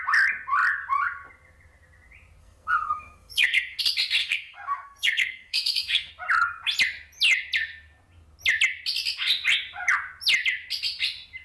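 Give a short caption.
White-rumped shama (murai batu) singing loudly.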